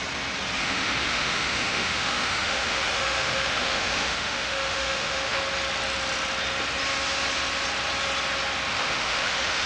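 Steady drone of distant engine noise with a faint steady hum, getting a little louder about half a second in.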